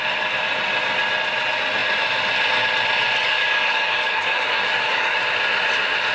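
HO scale model freight train running past close by: steady mechanical whirring of the model locomotives' motors and gears, with the rattle of wheels on the track.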